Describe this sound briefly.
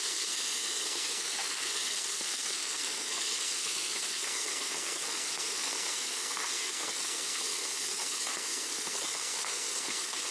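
Pork belly strips sizzling on a hot oiled griddle.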